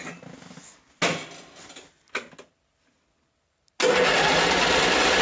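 A few knocks and short rattles on the lawn tractor. About four seconds in, its Briggs & Stratton Vanguard 16 hp engine starts abruptly and runs loud and steady.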